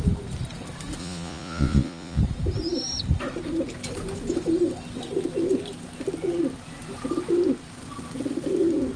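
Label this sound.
pigeon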